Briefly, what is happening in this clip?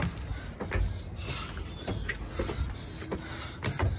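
Footsteps climbing wooden stairs.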